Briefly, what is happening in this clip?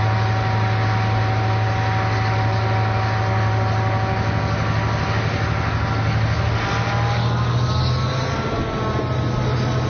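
Diesel-electric locomotive of Croatian Railways class 2044 running under power just ahead, hauling a passenger train: a loud, steady engine drone with a deep hum.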